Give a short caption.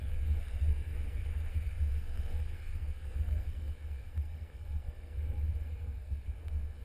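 Low rumble of a Jeep driving a rough dirt trail, heard through a hood-mounted camera, with wind buffeting the microphone.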